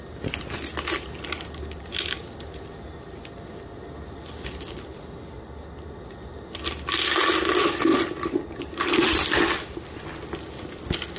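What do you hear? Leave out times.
A clear PVC crossbody bag with a metal chain strap being handled, making scattered crinkling and rustling of the stiff plastic.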